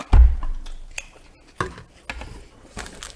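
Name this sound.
plastic packet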